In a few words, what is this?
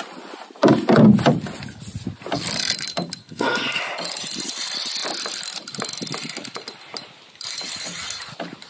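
fishing reel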